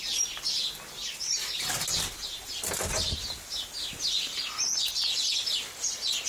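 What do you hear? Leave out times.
A flock of small aviary birds, canaries among them, chirping and twittering without a break.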